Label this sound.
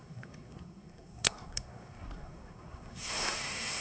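firecracker fuse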